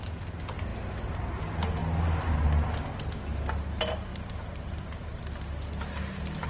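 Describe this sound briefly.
Vegetarian spring rolls sizzling as they shallow-fry in oil in a frying pan. Scattered light clicks and taps come as chopsticks turn the rolls in the pan.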